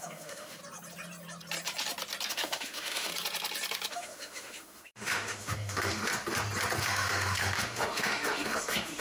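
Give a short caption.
A Pomeranian digging under a blanket, its claws scratching rapidly and unevenly at the blanket and foam floor mat: the nesting digging of a dog in labour.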